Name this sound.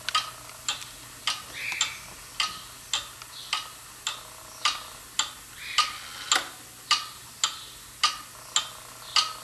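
wall clock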